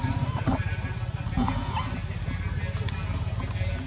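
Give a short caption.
Steady chorus of forest insects: a continuous, even high buzz at two pitches over a low rumble.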